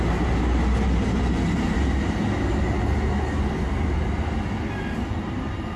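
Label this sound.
passenger train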